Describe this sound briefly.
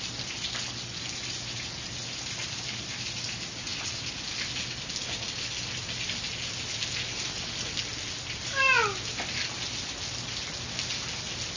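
Steady rain falling onto a concrete patio and its puddles. A few brief high-pitched cries come through it.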